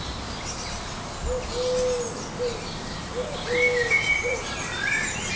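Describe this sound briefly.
Outdoor garden ambience with several small birds chirping and calling in short, scattered phrases.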